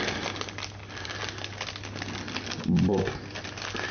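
A small clear plastic bag crinkling irregularly as it is handled and opened by hand, with a brief vocal sound about three seconds in.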